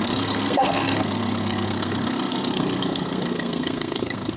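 Biplane's propeller engine idling steadily on the ground, with the propeller turning.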